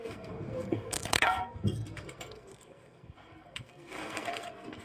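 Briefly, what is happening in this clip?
Bricklaying sounds: hollow clay bricks and mortar being knocked and scraped.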